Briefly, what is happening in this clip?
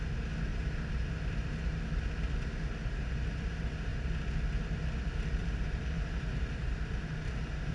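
Citroën Dyane 6's air-cooled flat-twin engine running steadily at cruising speed, heard from inside the cabin along with road noise.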